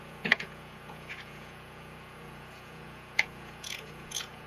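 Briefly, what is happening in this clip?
Small socket ratchet and pliers working the 8 mm bolt on a snowmobile power-valve servo motor gear: scattered sharp metal clicks and clinks.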